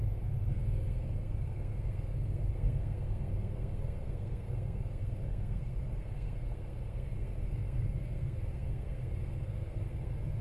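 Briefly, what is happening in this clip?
Toyota Land Cruiser 80 series driving, a steady low rumble of engine and running gear.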